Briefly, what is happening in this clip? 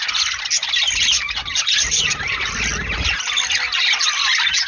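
A flock of budgerigars chattering and chirping without pause, many sharp high chirps overlapping.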